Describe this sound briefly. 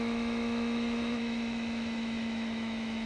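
2023 Honda CBR Fireblade's inline-four engine running under way.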